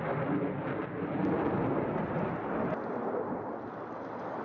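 Fighter jet's engine noise during an airshow display pass: a loud, steady rumble whose higher hiss fades about three seconds in.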